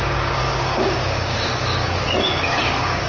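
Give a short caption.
Crickets chirping in short groups of two or three high pulses over a steady low hum. About a dozen short dull knocks come at irregular intervals and are the loudest sounds.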